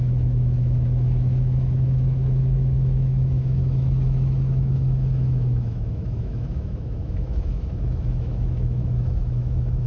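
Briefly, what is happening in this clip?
Car engine and road noise heard from inside the cabin while driving on a snowy road: a steady low drone whose pitch steps up and down a few times with speed.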